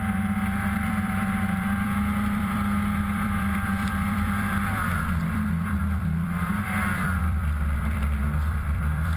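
Ski-Doo MX Z 500SS snowmobile's two-stroke engine running hard at trail speed. The engine note holds steady, then dips and rises again from about halfway as the throttle changes.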